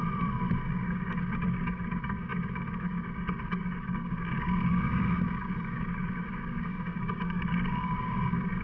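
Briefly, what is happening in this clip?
Motorcycle engine running steadily at road speed under heavy wind rush on the microphone.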